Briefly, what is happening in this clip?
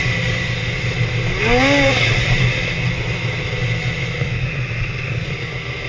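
Two-stroke snowmobile engine under way, its pitch rising and falling as the throttle is opened and eased off again and again.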